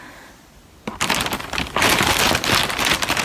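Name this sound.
plastic bag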